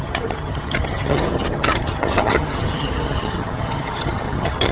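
Camp-kitchen handling: a few short, sharp clicks and knocks as plastic food containers, a cutting board and kitchen scissors are set down and picked up on a folding camp table. A cluster of knocks comes about two seconds in and a couple more near the end, over a steady low background hum.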